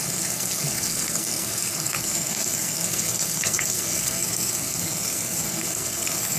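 Milk with ghee bubbling and sizzling steadily in a non-stick pan as it thickens to a khoa-like consistency, stirred with a silicone spatula, with a few faint clicks.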